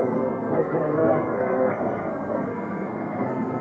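A crowd of listeners murmuring and calling out between phrases of a live Quran recitation. It comes through a muffled, narrow-band old recording with hiss.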